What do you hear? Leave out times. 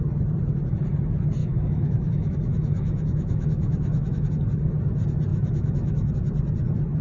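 Wax crayon coloring on paper in small, quick back-and-forth strokes: a steady scratchy rubbing.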